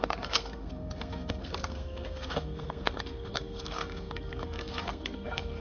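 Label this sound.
cardboard box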